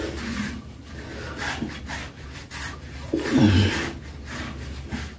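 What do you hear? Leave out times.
OmniShaver razor blades scraping over a lathered scalp in repeated back-and-forth strokes.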